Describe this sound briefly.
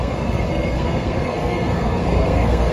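Washington Metro subway train approaching through the tunnel into an underground station: a steady rumble that grows slowly louder.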